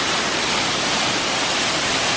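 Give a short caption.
Waterfall pouring down a rock face in a gorge: a loud, steady rush of falling water.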